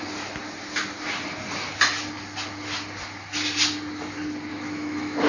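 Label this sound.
footsteps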